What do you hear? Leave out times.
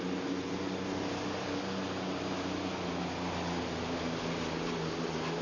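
Kenworth super semi's four-turbo diesel engine running flat out under full load while pulling the sled. It holds a steady, heavy drone with a thick rush of noise over it.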